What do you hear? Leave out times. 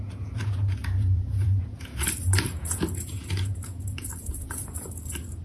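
A kitten's claws scratching and catching on the sisal rope of a scratching post and tapping at it, making faint irregular scrapes and clicks over a low steady hum.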